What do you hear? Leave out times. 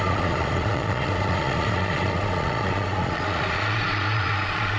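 Boeing 767-300ER's jet engines running at taxi power.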